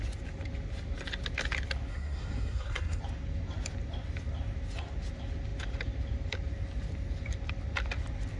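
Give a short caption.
Scattered sharp plastic clicks and light rattles as the parts of a Ryobi REEL EASY+ string trimmer head with its orange bladed attachment are handled and fitted together, over a steady low rumble.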